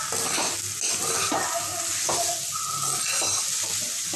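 Potato and pointed gourd pieces sizzling in masala in a kadhai while a metal spoon stirs and scrapes them against the pan, with irregular knocks of the spoon; the sharpest comes about a second in.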